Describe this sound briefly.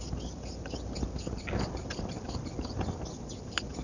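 A straight razor's steel blade is honed on a wet Japanese natural whetstone with a fine slurry, under just the blade's weight. It gives faint wet scraping strokes and many light ticks as the blade turns over on its spine.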